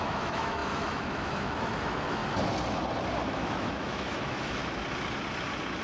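Steady street traffic noise from passing vehicles, among them a tram works car hauling a load of long rails.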